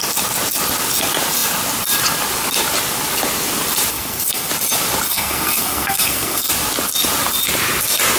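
Bedlington terrier licking a ceramic plate clean: irregular small clicks and taps of tongue, teeth and nose against the plate, about two a second, with wet licking in between.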